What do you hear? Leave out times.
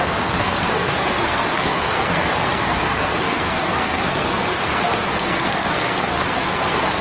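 Steady heavy rain falling in an even hiss.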